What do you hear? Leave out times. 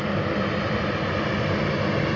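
The diesel engine of an inland tanker barge drones steadily under a broad rushing, whooshing noise, and both grow steadily louder as the ship approaches and draws level.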